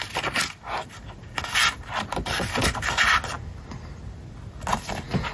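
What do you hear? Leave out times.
Glossy pages of a photobook being turned and smoothed by hand, paper sliding and rustling in short irregular strokes.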